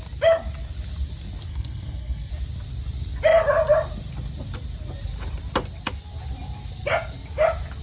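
A dog barking in short bouts: two barks at the start, a quick run of barks in the middle, then three more barks near the end. One sharp click about five and a half seconds in.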